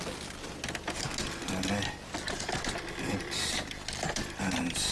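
Telephone being dialed: several short runs of rapid mechanical clicks from the dial, with a little clatter of the handset.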